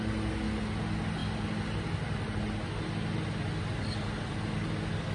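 Mercedes-Benz Arocs garbage truck's diesel engine idling steadily, a low, even hum.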